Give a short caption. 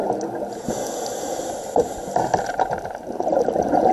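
Scuba diver breathing through a regulator underwater, muffled.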